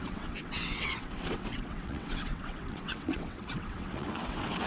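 A flock of gulls calling over open water: many short, scattered cries, with one louder call about half a second in.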